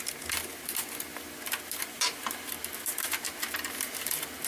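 Irregular light clicks and rustling of a plastic punch card being handled and clipped into a knitting machine's card reader, with one sharper click about two seconds in.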